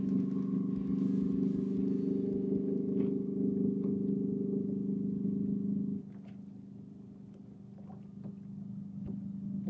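Electric trolling motor on the bow of a bass boat running with a steady hum; about five and a half seconds in it drops off sharply, then comes back up near the end. A few light ticks on top.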